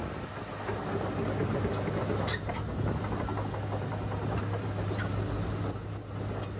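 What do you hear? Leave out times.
Komatsu PC210 excavator's diesel engine running steadily under work as the boom and bucket move, with scattered sharp metallic clanks.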